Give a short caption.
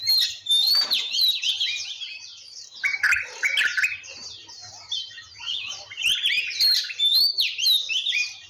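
Several caged songbirds singing and chirping together, a dense overlapping chorus of quick, repeated warbling phrases.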